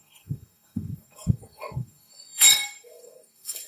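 Wooden spatula working a thick beetroot semolina pudding in a nonstick pan: five soft, dull thuds about every half second as the mixture is pressed and turned, then one sharp clink a little past halfway.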